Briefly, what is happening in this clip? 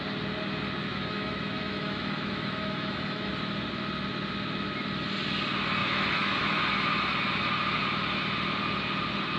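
Fire appliance diesel engines running steadily at a building fire, with a fast low pulsing and several steady tones.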